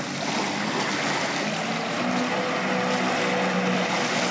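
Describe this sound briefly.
Jet ski engines running out on the river: a steady drone over a rushing noise.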